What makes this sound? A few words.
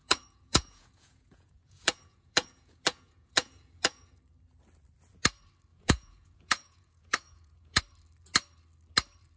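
hammering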